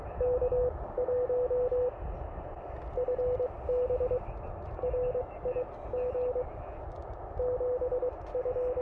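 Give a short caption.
Morse code (CW) copied on an Elecraft K1 transceiver's speaker: a single steady tone keyed in dots and dashes by a distant station, over a bed of receiver hiss and band noise.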